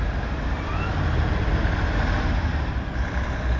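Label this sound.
truck engine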